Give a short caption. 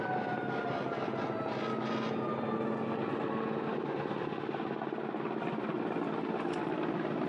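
Large helicopter's rotor and engines, a steady heavy rumble that grows louder as it approaches and comes to hover overhead.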